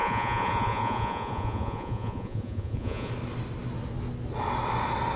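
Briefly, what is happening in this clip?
A woman breathing slowly and deeply close to the microphone.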